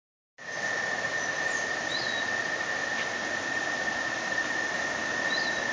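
Steady rush of a fast-flowing river, starting under half a second in, with a constant thin high-pitched whine over it and a few faint short chirps.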